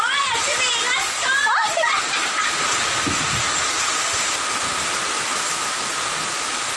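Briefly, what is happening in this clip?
Strong storm wind with heavy rain: a steady rushing noise that builds in gusts.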